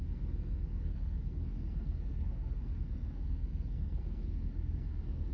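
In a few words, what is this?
boat engine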